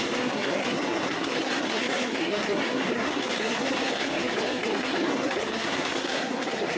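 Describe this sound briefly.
Freight train passing close by behind an Alco diesel locomotive.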